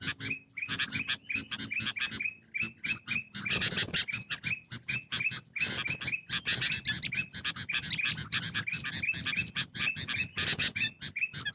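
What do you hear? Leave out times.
Bird-lure recording of sooty-headed bulbuls (kutilang) in noisy, excited calling, mixed with calls of the kutilang emas bulbul.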